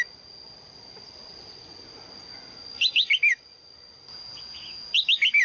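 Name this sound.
bulbul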